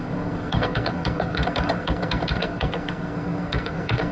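Typing on a computer keyboard: a quick run of keystrokes starting about a second in and lasting about two seconds, then a few more keys near the end, one of them louder, over a faint steady hum.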